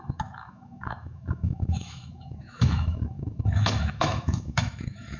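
Sharp clicks and light knocks over a low handling rumble, from fingers working the volume knob and buttons of a car stereo head unit. The loudest click comes about three seconds in, with a few more about four to five seconds in.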